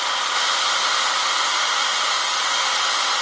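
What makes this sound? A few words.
electric drill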